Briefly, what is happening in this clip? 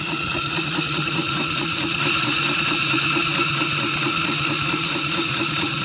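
Maxitrak 1-inch-scale live-steam Fowler ploughing engine running: a steady hiss of steam with a fast, even beat from the engine.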